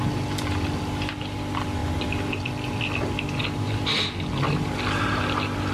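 Close-miked eating: noodles being slurped and chewed, with many small wet mouth clicks and smacks over a steady low hum, and one louder breathy noise about three and a half seconds in.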